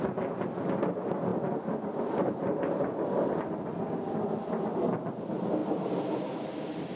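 Distant thunder rolling: a long rumble with crackling peaks that fades away toward the end.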